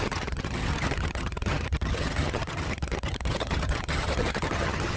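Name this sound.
waves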